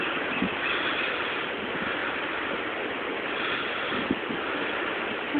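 Distant surf washing against rocks below, a steady wash that swells and eases every couple of seconds, with a few faint knocks.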